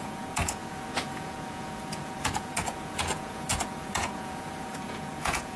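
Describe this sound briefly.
Keystrokes on a computer keyboard.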